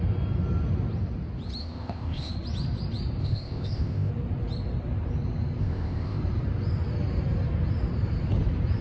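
A small bird calling a quick run of short, rising high chirps for about two seconds, followed by a few scattered notes, over a steady low rumble of outdoor background noise.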